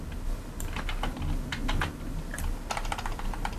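Computer keyboard keys clicking in irregular taps, with a quick run of key presses about three seconds in.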